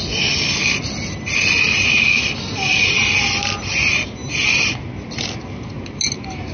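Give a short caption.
Micro RC car's tiny electric motor and gearbox whining in short bursts of throttle, starting and stopping many times as the car nudges against and over a chopstick obstacle.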